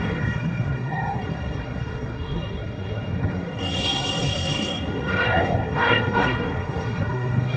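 Busy street traffic with a steady low rumble of passing vehicles, and a vehicle horn sounding about halfway through.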